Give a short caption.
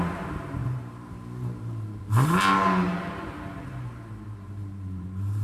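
Chevrolet Camaro's 3.6 L LGX V6 idling quietly through the stock exhaust. After a brief silence, the same engine starts up much louder through a Mishimoto Race axle-back exhaust and holds a fast idle.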